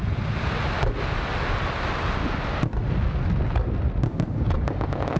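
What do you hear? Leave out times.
Fireworks display: aerial shells bursting in a continuous run of low booms, with many sharp crackling pops throughout and stretches of denser hissing crackle.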